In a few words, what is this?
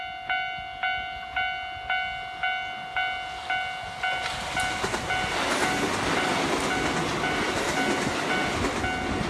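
level crossing bell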